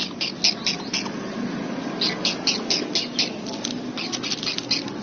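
Javan pond heron chicks giving short, sharp begging calls, several half a second in irregular runs, as they are hand-fed chopped fish.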